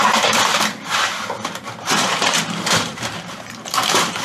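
Aluminium foil crinkling and crackling in uneven surges as it is crumpled and pressed by hand around a plastic bottle.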